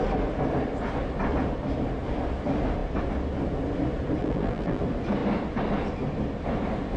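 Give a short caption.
Moskva-2020 metro train heard from inside the carriage, running at speed through a tunnel: a steady, loud rumble of wheels and running gear, with occasional clicks as the wheels pass over the track.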